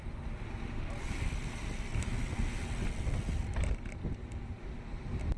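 Wind buffeting the microphone of a camera on a moving road bicycle: a steady low rumble, with a few short knocks.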